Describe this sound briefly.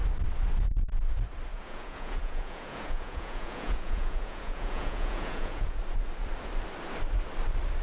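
Wind buffeting the microphone in gusts, over the steady rush of a fast-flowing river with rapids.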